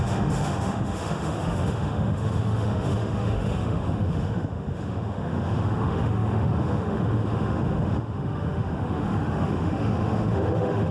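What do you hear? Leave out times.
Freight train cars rolling past, a steady rumble of steel wheels on the rails.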